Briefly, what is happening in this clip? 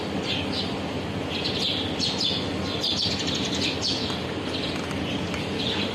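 Small birds chirping in many short, irregular calls throughout, over a steady low background noise.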